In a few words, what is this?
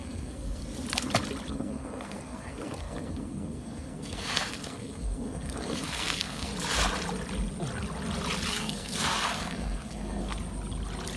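water splashing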